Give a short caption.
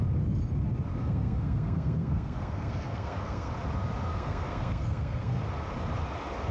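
Steady rumble of heavy construction machinery, with wind buffeting the microphone.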